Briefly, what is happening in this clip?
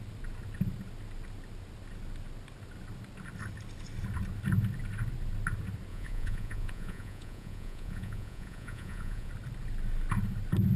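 Water lapping and sloshing against the hull of a stand-up paddleboard, with a few knocks on the board.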